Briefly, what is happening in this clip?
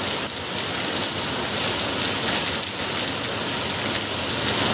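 Steady rain falling, with water streaming and dripping off a roof edge, an even hiss without breaks.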